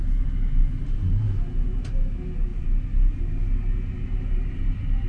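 Steady low rumble inside a gondola cabin travelling along its cable, with a faint steady hum over it and a single light click about two seconds in.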